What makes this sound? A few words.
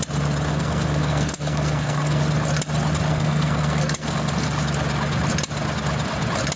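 stationary engine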